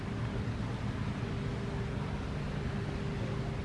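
Steady background hum and hiss with a faint constant tone, like distant machinery running.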